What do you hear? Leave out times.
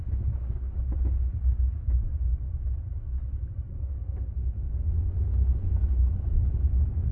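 A 2004 Range Rover HSE driving slowly along a rough dirt trail, heard as a steady low rumble of engine and tyres on the bumpy dirt.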